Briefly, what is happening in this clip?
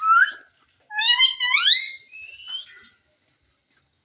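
Male rose-ringed (Indian ringneck) parakeet whistling and chattering: a string of short whistled notes that glide up and down, some wavering, with two runs of rapid clicking in between.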